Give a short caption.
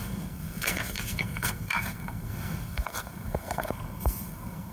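Plastic caps being handled and fitted onto a metal M42-to-Nikon lens adapter.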